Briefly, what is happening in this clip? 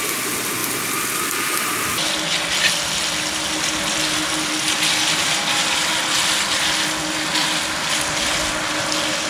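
Sliced duck meat sizzling on a griddle pan over a portable gas stove, a steady hiss that turns crisper.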